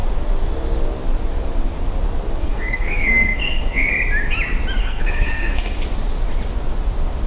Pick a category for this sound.
Soundscapes > Nature